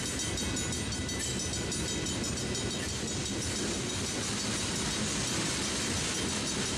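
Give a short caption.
Tank cars of a freight unit train rolling past in a continuous steady clatter of wheels over the rails, with steady high-pitched ringing tones above it.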